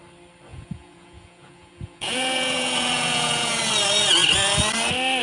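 Small cordless electric drill starting about two seconds in and boring through a plastic sheet. The motor's whine dips in pitch several times as the bit loads up, then recovers. Before it starts there are only a few light handling taps.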